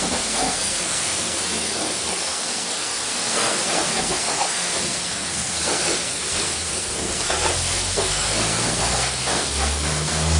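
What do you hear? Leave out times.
Parkside PHD 170 D2 pressure washer: its motor winds down and stops.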